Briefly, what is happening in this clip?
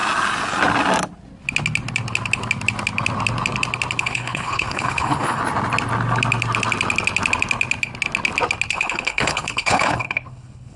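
Small plastic toy cars pushed along wooden planks, their wheels and gearing whirring.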